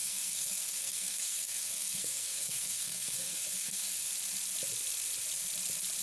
Sound effects > Objects / House appliances
WATRPlmb-Tascam DR05, CU Sink, Turn On, Run, Off Nicholas Judy TDC
A sink turning on, running and turning off.
sink, turn-off, turn-on, run, Phone-recording